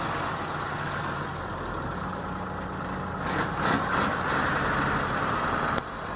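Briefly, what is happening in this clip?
Truck-mounted crane's diesel engine running as the boom hoists a transformer, its speed rising and falling with the lift.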